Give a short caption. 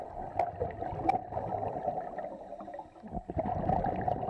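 Underwater ambience heard through an action camera's waterproof housing: a steady, muffled rush of water and bubbling, with a few sharp clicks or knocks scattered through it.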